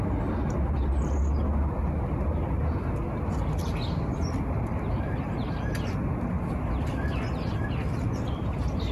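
Outdoor ambience: a steady low rumble with faint, scattered bird chirps every second or two.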